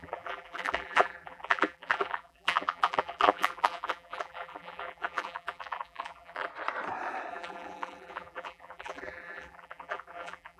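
Clear plastic blister tray crackling and clicking as a small action figure is pried out of it by hand: a fast run of small clicks and snaps, with a longer stretch of crinkling about two-thirds of the way through.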